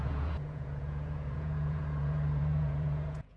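A steady low mechanical hum that stops abruptly, followed a moment later by a single sharp click.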